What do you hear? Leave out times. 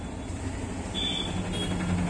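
Street traffic background: a steady hum of passing vehicles.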